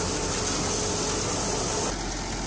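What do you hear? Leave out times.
Mahindra YUVO 575 DI tractor's four-cylinder diesel engine running steadily under load, driving a sugarcane trash cutter that shreds the cane trash, a dense, steady mechanical noise.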